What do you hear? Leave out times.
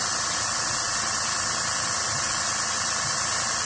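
Airbrush hissing steadily as it blows compressed air over wet alcohol ink on photo paper.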